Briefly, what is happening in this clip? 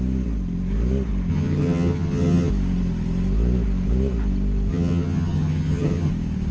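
Honda CBR600F4i inline-four engine running under throttle while the bike is held in a wheelie. Its pitch swells up and down over and over.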